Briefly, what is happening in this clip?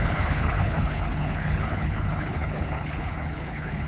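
Engines of a van passing close and of loaded trucks climbing the hill, a low steady running that fades as they move away.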